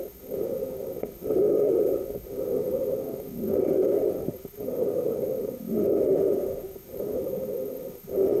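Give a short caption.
Spearfisher breathing through a snorkel, picked up by the camera underwater.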